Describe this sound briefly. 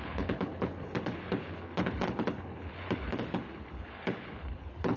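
Fireworks display.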